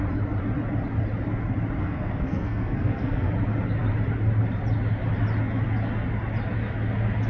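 Steady low mechanical hum over a wash of background noise, with a few faint high chirps from small birds.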